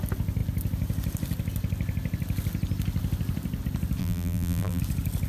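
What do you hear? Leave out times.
Steady low rumble of an idling engine, with faint scattered clicks and crackles over it.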